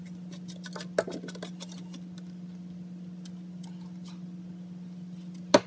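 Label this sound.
kitchen knife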